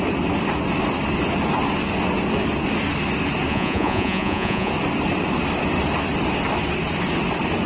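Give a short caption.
Roller log debarker running loaded with logs: toothed rotors in the trough turn and tumble the logs to strip their bark. A steady, loud mechanical noise that does not let up.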